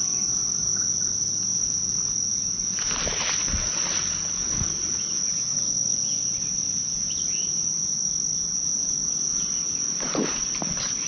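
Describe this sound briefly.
Steady, high-pitched chorus of insects, unbroken throughout.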